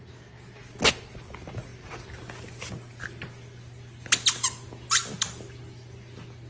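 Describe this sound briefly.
Plush dog toy squeaking in a string of short, separate squeaks as a small dog bites and carries it.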